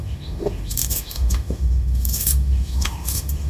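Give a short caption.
Fresh lychees being peeled and eaten close to the microphone: the thin shells crackle as they are torn open, with wet chewing and sucking in between. The sounds come in short, irregular bursts of crackles and clicks.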